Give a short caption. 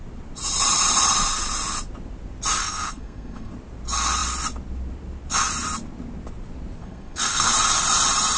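Aerosol can spraying liquefied gas into a small glass: five or six short hissing squirts.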